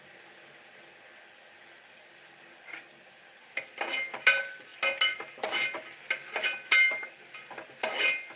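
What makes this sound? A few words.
metal utensil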